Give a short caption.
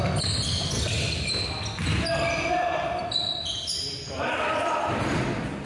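A basketball bouncing on a wooden sports-hall floor during play, with players' shouts ringing through the large, echoing gym.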